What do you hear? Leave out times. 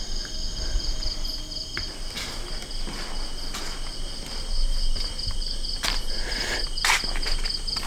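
Insects trilling steadily in a high, finely pulsing chorus, with a few scattered footsteps.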